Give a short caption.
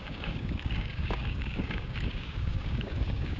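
Wind buffeting the microphone of a mountain bike's action camera while riding, over tyres rolling on gravel and many small clicks and rattles from the bike.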